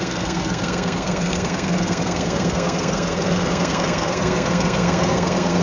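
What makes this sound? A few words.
truck engine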